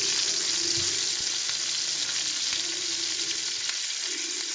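Seer fish steaks sizzling steadily as they shallow-fry in hot coconut oil, with a few light clicks of a wooden spoon turning the pieces in the pan.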